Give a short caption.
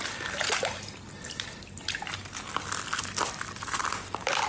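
Pond water sloshing and splashing irregularly in a fish net as a koi shifts about in the shallow water, with small drips and trickles.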